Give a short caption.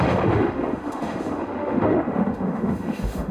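Thunderstorm sound.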